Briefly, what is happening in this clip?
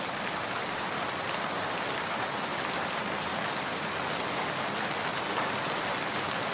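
Steady rain falling, an added rain-sound track rather than the scene's own audio.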